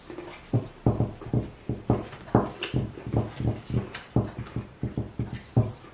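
A quick run of knocks on a wooden tabletop, about three a second, starting about half a second in and stopping near the end.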